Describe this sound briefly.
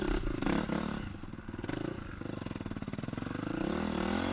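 Honda CRF dirt bike's four-stroke single-cylinder engine revving up and down with the throttle through a woods trail, easing off briefly a few times, with rattle from the bike over rough ground.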